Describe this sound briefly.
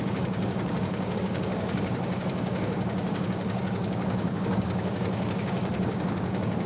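Small open fishing boat's inboard engine running steadily under way: a loud, even mechanical drone at a constant pitch, with no change in speed.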